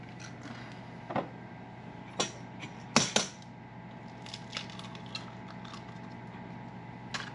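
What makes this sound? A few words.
egg beating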